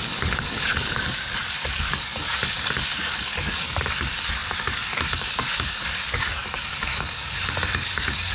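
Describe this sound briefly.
Eel pieces sizzling in oil in an aluminium mess tin over a camping gas stove, with a steady hiss.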